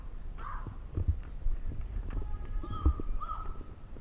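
Irregular footsteps and knocks on pavement around metal bike racks, over low rumbling wind on the microphone, with a couple of short voice sounds.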